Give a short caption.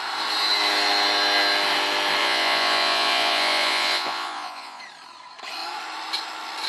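Angle grinder cutting off a steel bolt.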